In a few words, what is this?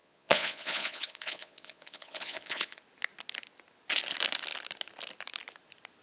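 plastic bag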